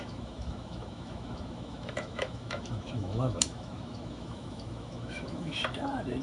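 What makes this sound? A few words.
hand tools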